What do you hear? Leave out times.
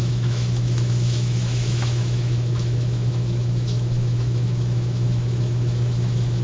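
A steady low hum with a few faint light clicks and rubs from hands working at the glider's wingtip.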